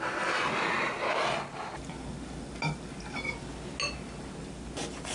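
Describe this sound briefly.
Knife and fork clicking and scraping on a ceramic plate while cutting steak into bite-size pieces.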